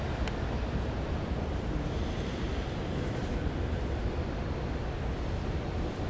Sao Paulo, Cathedral Praca da Sé, doors open at three sides so the sounds from the streets come in